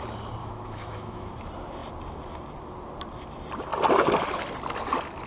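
A hooked bass thrashing and splashing at the surface beside a kayak: a loud burst of splashing about three and a half seconds in and a shorter one about two seconds later, over low water noise.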